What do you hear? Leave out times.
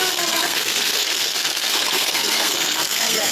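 Ground-level splash-pad fountain jets spraying and splashing onto wet paving, a steady hiss of running water.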